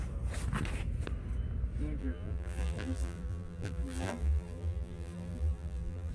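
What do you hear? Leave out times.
Irregular rustling, crackling and sharp clicks of handling noise, the phone and clothing rubbing and knocking against cardboard boxes in a cramped space, over a steady low hum.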